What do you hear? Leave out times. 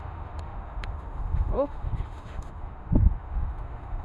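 Wind and handling rumble on a phone microphone with footfalls on grass as someone walks across a field.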